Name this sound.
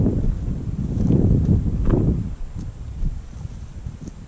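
footsteps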